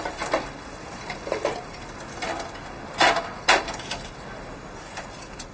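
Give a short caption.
Short clanks and knocks of a bicycle being handled and parked.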